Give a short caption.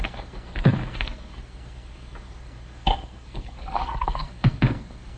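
Liquid poured into a glass, with a few small clinks and knocks of glassware, over a steady low hum.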